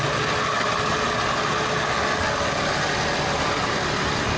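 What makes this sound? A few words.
car engine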